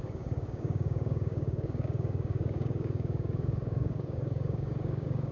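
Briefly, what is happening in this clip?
Motorcycle engine running steadily while riding.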